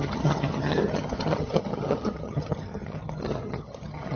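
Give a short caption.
Polygon Siskiu mountain bike rolling over loose rocky ground.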